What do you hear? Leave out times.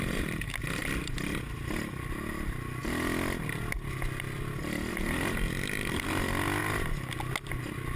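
Pit bike's small four-stroke single-cylinder engine revving up and down through the gears while riding a bumpy dirt trail, heard from a camera on the handlebars, with rattles and sharp knocks from the bike over the bumps.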